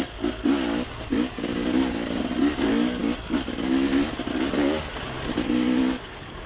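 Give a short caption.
Enduro dirt bike engine revving up and falling back in short, repeated bursts of throttle while riding over loose rocks.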